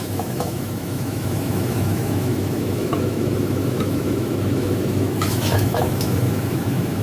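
Shrimp sizzling in a wok, with a metal spatula scraping and knocking against the pan: a sharp knock at the start and a few clinks about five and a half seconds in.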